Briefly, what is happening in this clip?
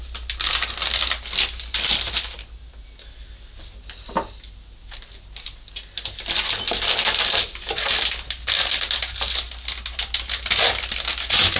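Plastic cling film crinkling and rustling in irregular bursts with sharp crackles, as a large bread round lying on it is handled and grated cheese is spread over it by hand.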